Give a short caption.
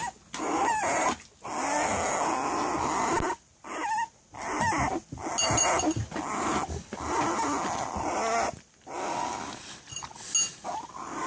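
Three-week-old Cavalier King Charles Spaniel puppies crying as they play: many short, high, wavering cries overlapping one another.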